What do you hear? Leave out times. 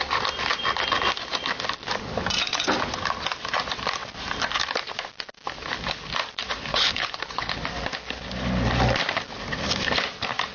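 Clear plastic clamshell packaging crackling and crinkling as hands work it open, with the paper insert rustling as it is pulled out, in a dense run of irregular small clicks and crackles.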